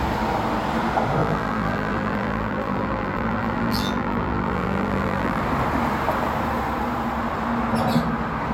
Sound effects > Vehicles
41s cars sound
car, vehicle, vroom